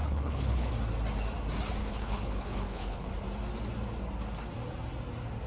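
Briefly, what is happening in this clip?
Alexander Dennis Enviro 500 MMC double-decker bus's Cummins diesel engine running as the bus drives, heard from inside the cabin.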